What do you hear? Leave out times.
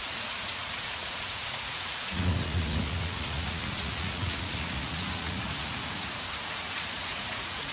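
Heavy rain and rushing floodwater make a steady hiss.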